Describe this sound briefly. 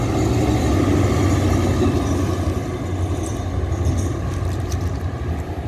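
A diesel locomotive running light, with no train behind it, passing along the track.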